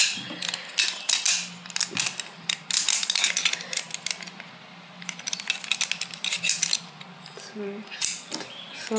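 Parts of an airsoft 1911 gas-blowback pistol clicking, scraping and rattling as it is taken apart by hand: the slide, recoil spring, guide rod and barrel bushing being worked loose and set down on a wooden tabletop. The clicks come in clusters, with a lull in the middle.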